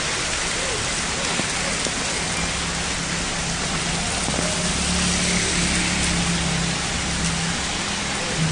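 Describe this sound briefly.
Steady rain falling on an umbrella overhead and on a wet street, a constant hiss of drops.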